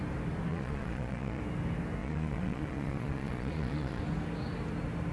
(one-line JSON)
{"title": "near Allrath, Germany - Pure air movements from the windgenerators", "date": "2012-04-04 13:35:00", "latitude": "51.06", "longitude": "6.62", "altitude": "155", "timezone": "Europe/Berlin"}